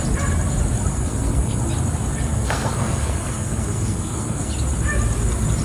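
Outdoor ambience: a steady high-pitched insect chirring over a low rumble, with a few faint, scattered short sounds, one a little louder about two and a half seconds in.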